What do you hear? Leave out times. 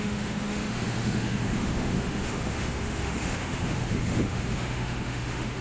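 Pilot boat's engines running as it runs alongside a ship, over the rush of its wake and wind buffeting the microphone. The engine hum steps to a new pitch a few times as the boat adjusts its speed.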